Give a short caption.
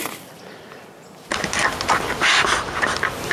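Bee smoker being handled and loaded: small clicks, knocks and rustles as fuel is packed into the metal can, with a few short breathy puffs from its bellows.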